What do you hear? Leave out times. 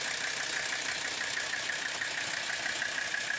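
An engine running at a steady speed.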